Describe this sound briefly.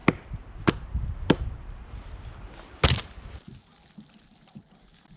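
Fiskars X5 hatchet chopping into a dead fallen log.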